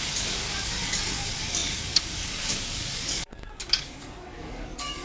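Freshwater snail (gugli) shells clicking lightly as they are handled one by one, over a steady hiss. About three and a half seconds in comes a single louder knock.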